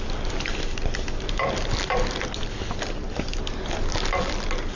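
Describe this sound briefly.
Seafood boil being handled and eaten: a sauce-soaked plastic bag crinkling, wet squishes of sauced shellfish being picked up, and scattered short clicks and smacks.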